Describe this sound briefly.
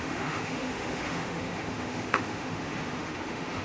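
Mash and chana dal simmering in a pan of masala, a steady bubbling hiss, with a spatula stirring it and clicking against the pan now and then.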